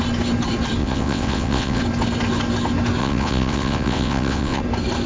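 Casey Jr. Circus Train miniature railroad rolling along its track, heard from the rear car: a steady rumble with a constant low hum and light, irregular clicking from the wheels and cars.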